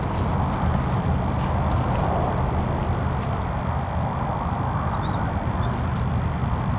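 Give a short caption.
A steady, low rumbling noise that carries on evenly, with a few faint short chirps and ticks above it.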